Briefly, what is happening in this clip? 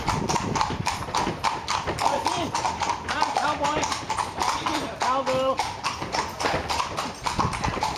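Hooves of a horse pulling a carriage clip-clopping on a cobblestone street in a steady walking rhythm.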